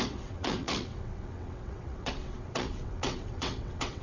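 A pen tip tapping against a screen while handwriting numbers and letters: about seven short, sharp taps at uneven intervals.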